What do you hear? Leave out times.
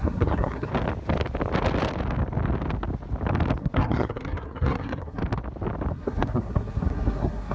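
Wind buffeting the microphone over the rumble of a vehicle on a rough gravel road.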